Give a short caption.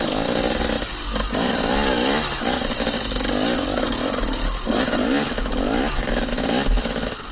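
KTM 250 XC two-stroke dirt bike engine revving up and down as the throttle is blipped and rolled over rough ground. A few sharp knocks from the bike hitting bumps and rocks cut in.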